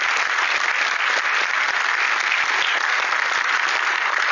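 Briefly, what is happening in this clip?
Audience applauding: a moment of quiet.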